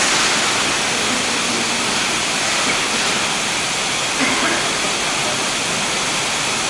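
Road-tunnel water-spray fire-suppression system discharging: a steady hissing rush of water mist from the ceiling nozzles.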